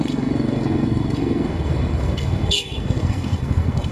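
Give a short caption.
Street traffic: a motor vehicle engine running close by.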